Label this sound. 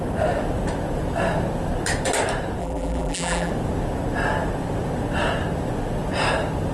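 breathing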